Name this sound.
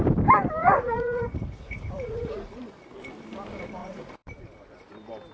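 dog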